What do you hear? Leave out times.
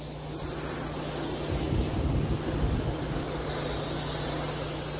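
Pressure washer running with a steady hum while its wand jet hisses against a concrete step. The jet blasts the surface continuously.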